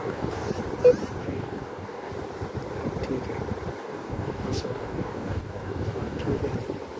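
Steady low background noise of a busy market stall, with faint indistinct voices. A single short sharp sound comes about half a second in.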